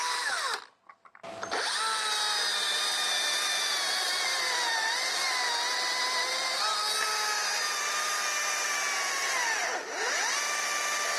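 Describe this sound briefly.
Cordless electric chainsaws running at full speed through a 6-inch log: a loud, high motor-and-chain whine whose pitch sags as the chain bites under load and climbs back as it frees.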